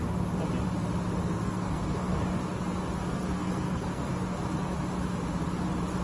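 A steady mechanical hum under a constant hiss, unchanging throughout.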